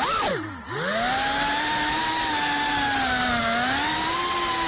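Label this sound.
drone motors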